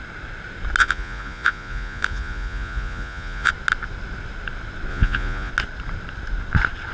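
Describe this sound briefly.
Sharp clicks and knocks at irregular intervals, about eight in all, over a steady hiss: someone scrambling on foot down a rough forest trail while wearing an action camera.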